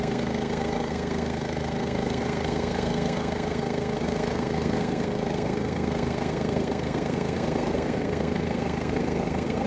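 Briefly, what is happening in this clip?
A boat's engine running steadily at an even pitch, heard from on board.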